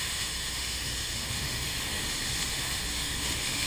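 Sportfishing boat's engines running steadily under way, a low rumble mixed with the rush of churning wake water.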